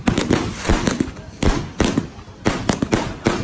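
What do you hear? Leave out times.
Fireworks going off.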